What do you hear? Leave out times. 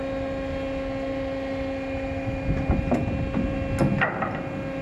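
A ship's deck machinery runs with a steady two-tone hum, its lower tone shifting slightly now and then, over gusty wind rumbling on the microphone.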